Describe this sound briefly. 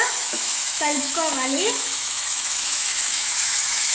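Masala-coated chicken pieces sizzling steadily in hot oil in a non-stick pan, turned with a wooden spatula as they fry down until fully dry.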